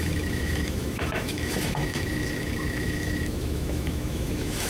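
A few light clicks and taps from balsa sticks being pressed into the notches of a balsa model airplane frame on the work board, about four in quick succession just over a second in, the first two loudest.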